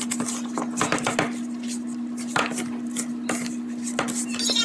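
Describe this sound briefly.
Wooden spoon stirring stiff cookie dough in a mixing bowl, with irregular knocks and clacks of the spoon against the bowl, over a steady low hum.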